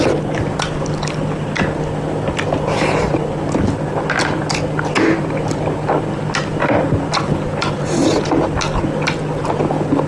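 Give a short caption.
A person chewing and biting food.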